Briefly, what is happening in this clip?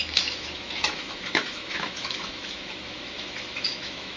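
Dogs eating from food bowls: irregular clinks and knocks of a bowl being licked and nudged, some with a brief high ring, mixed with chewing and licking.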